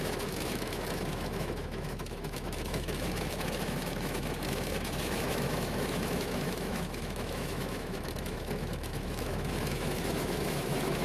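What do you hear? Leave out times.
Heavy rain drumming on a car's windshield and roof, heard from inside the car.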